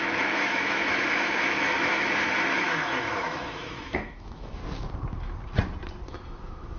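Countertop glass jug blender running steadily as it mixes hot cream and milk into beaten eggs and sugar, then switched off about two seconds in, its motor falling in pitch as it winds down. A few light knocks follow as the lid is lifted off.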